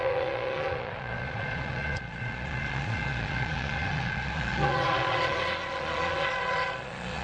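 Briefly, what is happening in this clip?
Grade-crossing warning bell ringing in a steady pulse while the rumble of an approaching diesel freight train grows.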